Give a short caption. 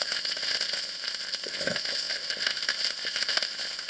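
Underwater ambience picked up by an action camera in its waterproof housing at about a metre depth: a steady hiss thick with fine crackling clicks, with a few low thumps and swishes now and then.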